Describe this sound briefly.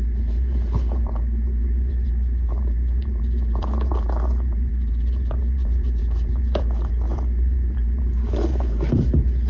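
Baby powder falling into a glass bowl: soft crumbly patters and light scrapes.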